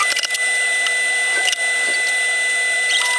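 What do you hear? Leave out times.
Steady high-pitched machine whine from workshop equipment, made of several held pitches, with scattered light clicks and taps from oak strips being handled on the bench.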